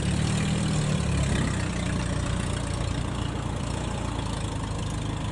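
Engine of a homemade tracked farm crawler running steadily under load as it drives the machine through deep rice-field mud.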